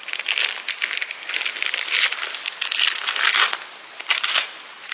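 Thin plastic vacuum-pack bag crinkling and tearing as it is cut open and a raw steak is worked out of it, in irregular bursts of rustling.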